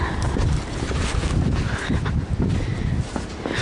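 Footsteps of boots wading through deep, fresh snow: a run of soft thuds, a few a second. It opens with a short rising yelp from the walker as she steps into a drift.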